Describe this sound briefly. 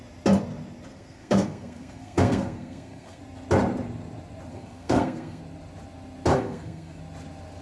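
Excavator-mounted hydraulic impact pile driver hammering a pile.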